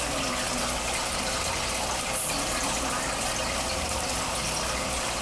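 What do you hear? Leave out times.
Steady trickle and bubbling of a goldfish aquarium's circulating water, over a steady low hum.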